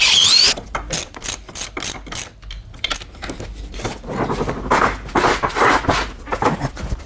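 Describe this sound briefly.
Cordless drill whining in short runs as it pre-drills holes and drives lag screws through caster wheel mounting plates into the timber frame.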